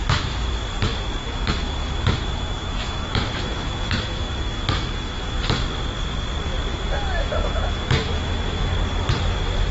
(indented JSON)
{
  "title": "Shigang Dist., Taichung City - next to the Park",
  "date": "2017-11-01 19:45:00",
  "description": "Abandoned railway, Currently converted into bike lanes and parks, traffic sound, Childrens sound, Basketball court, Buzz sound, Binaural recordings, Sony PCM D100+ Soundman OKM II",
  "latitude": "24.28",
  "longitude": "120.78",
  "altitude": "292",
  "timezone": "Asia/Taipei"
}